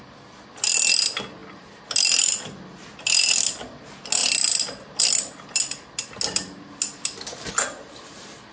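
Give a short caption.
A socket ratchet wrench clicking in short bursts as a bolt on a David Bradley walking tractor's engine is turned.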